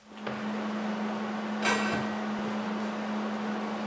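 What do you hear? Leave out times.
A few clanks of steel pieces set down on a steel table.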